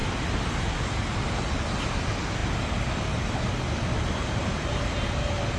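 Steady outdoor background noise: a low fluttering rumble under an even hiss, with a faint thin tone near the end.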